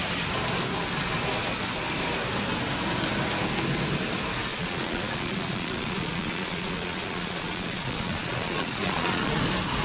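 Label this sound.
hose spray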